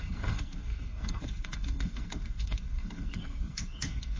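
Small plastic clicks and taps from wiring connectors being handled and pushed onto the back of a Porsche Boxster 986 console switch panel, with two sharper clicks a little before the end.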